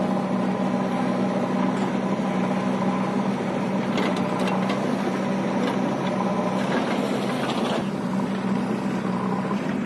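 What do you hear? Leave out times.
Heavy diesel machinery running steadily as a backhoe loader digs soil and loads a tractor trolley, with a few knocks along the way.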